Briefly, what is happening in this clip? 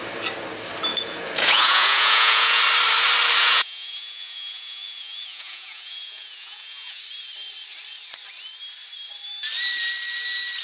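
Electric drill spinning a wire cup brush against rusty cast-iron pipe vise parts to clean them.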